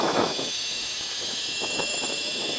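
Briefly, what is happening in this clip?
3D-printed internal gear pump driven by a small brushed DC motor, running with a steady high-pitched whine made of several tones while it pumps water out of the tank.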